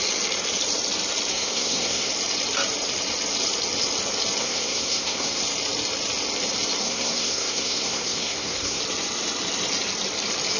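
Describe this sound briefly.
Cornflour-dusted chicken and mutton patties shallow-frying in oil in a pan: a steady sizzle, with a few light clicks as they are handled.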